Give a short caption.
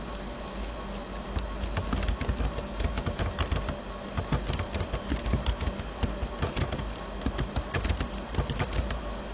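Typing on a computer keyboard.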